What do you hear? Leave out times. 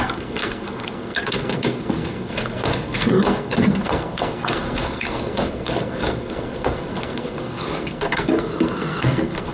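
Irregular metallic clicks and rattles of a screwdriver and parts knocking against a steel PC case as it is reassembled.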